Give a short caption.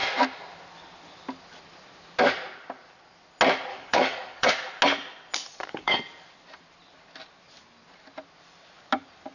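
A heavy knife blade chopping into a green bamboo pole, with sharp woody chops in quick runs of a few strokes and short pauses between.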